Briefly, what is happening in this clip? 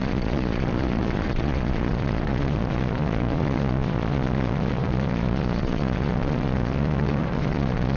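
Quadcopter drone's electric motors and propellers running, heard up close from the drone's onboard camera: a loud steady buzz over a rushing hiss, its pitch shifting slightly up and down as the drone manoeuvres.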